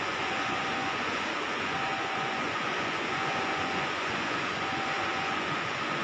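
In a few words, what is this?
crossing bell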